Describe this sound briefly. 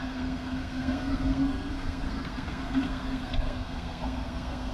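Bicycle rolling along a wet asphalt path: steady tyre and road noise with a low rumble and a steady hum, broken by a few light clicks and rattles.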